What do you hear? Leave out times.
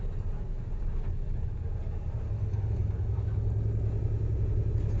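A goods truck's engine and tyre noise heard inside the cab while driving on a wet road: a steady, low, unbroken running sound.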